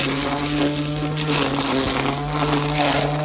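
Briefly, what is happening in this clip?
Ryobi 18V cordless string trimmer running and cutting leafy weeds: a steady electric-motor buzz whose pitch dips briefly now and then as the line bites into the growth, over the rustle and spatter of chopped leaves.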